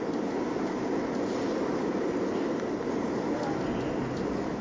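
R32 subway train running through the tunnel and into a station, heard from inside the car: a steady rumble of steel wheels on rail with a few sharp clicks over the rail joints.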